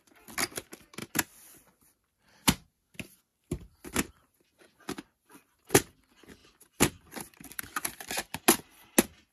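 Plastic clicks and clacks of a VHS clamshell case and videocassette being handled: the case opened and turned, the cassette taken out and set down, about fifteen irregular sharp knocks with short gaps between.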